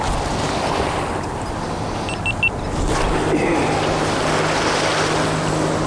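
Outboard motorboat running offshore: a steady low hum that comes in clearer about two and a half seconds in, over wind noise on the microphone.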